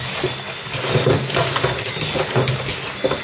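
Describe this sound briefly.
Irregular taps, knocks and patter of food and utensils being handled in the kitchen, over a steady low hum.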